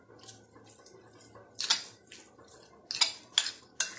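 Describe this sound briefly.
Metal spoon clinking and scraping against a glass bowl while mashing boiled eggs.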